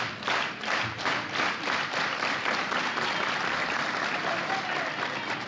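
Audience applauding in a large hall. Separate close claps stand out at first, then merge into steady applause that eases slightly near the end.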